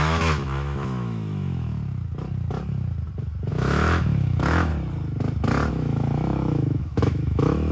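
Off-road motorcycle engine being ridden along a trail, its pitch rising and falling with the throttle, with occasional knocks and rattles.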